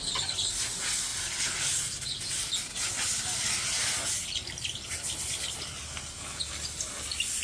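Compressed-air blow gun hissing loudly as it blasts dust out of a lorry's air-filter element, the jet wavering as it is moved over the filter, then shutting off abruptly near the end.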